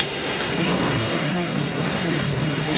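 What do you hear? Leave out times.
Street traffic noise: motor vehicle engines running and passing.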